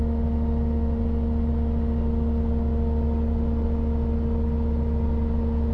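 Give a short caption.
Vehicle-mounted pesticide mist blower (power sprayer) running at a constant speed while it blasts spray over a rice paddy, heard from inside the cab. It is a loud, unchanging hum with a low rumble.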